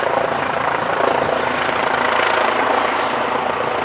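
Airbus Helicopters EC135 twin-engine helicopter flying overhead: a steady rush of rotor and turbine noise.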